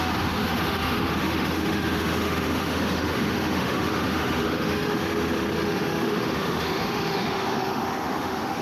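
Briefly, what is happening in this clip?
Rural King RK55 tractor's diesel engine running steadily under load as it pulls a Case 3450 round baler picking up hay.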